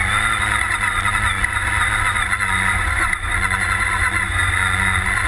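Redline Revolt off-road buggy's engine running steadily while driving along a dirt track, with a brief dip in revs about three and a half seconds in.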